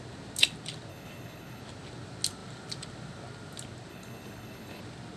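Eating pomelo: about five short, sharp, wet clicks of chewing and pulling at the fruit's pulp, the loudest just over half a second in, over a faint steady background hum.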